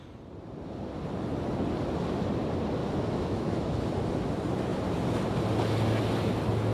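A rushing, wind-like noise fades in from silence over the first second or two and then holds steady. A low held tone joins about five seconds in.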